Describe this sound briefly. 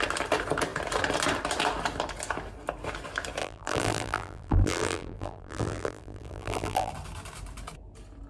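Paper coffee filter crinkling as it is opened and pressed into a plastic pour-over cone.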